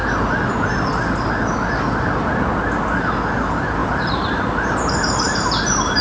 The Poplars Roseworth Avenue The Grove Yonder Cottage
Fencing contains the laurel bush gloom
The bursting twisted tracery of tree bark
A dog sniffs the gate post
Cyclist chat within the pulse of traffic
North East England, England, United Kingdom, 24 February 2021